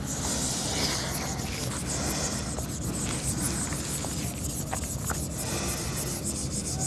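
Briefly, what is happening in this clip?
Steady rubbing and scraping of an eraser wiping out handwritten working, with a few light ticks.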